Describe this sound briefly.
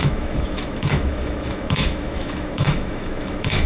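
Rigid plastic top loaders holding trading cards click against each other as cards are flipped through a stack.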